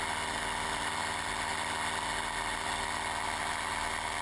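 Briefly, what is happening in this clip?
Paramotor engine and propeller running steadily in flight.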